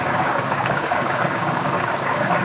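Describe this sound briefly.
River water flowing, a steady rushing murmur.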